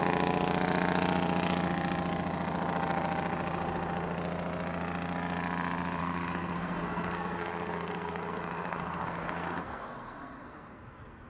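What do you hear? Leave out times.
Heavy truck's diesel engine running steadily.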